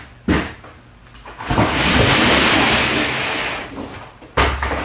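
Cardboard packaging and bubble wrap being handled: a short knock, then about two seconds of steady rustling and scraping, and a thump near the end as a cardboard-wrapped part is set down.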